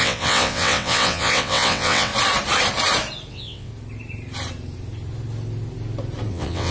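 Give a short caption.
Hand saw cutting across a bamboo pole.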